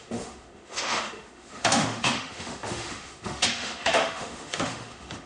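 Plastic packaging crinkling and rustling as new kitchenware is unwrapped, with several sharp knocks and clatters of pans and boards set down on a countertop.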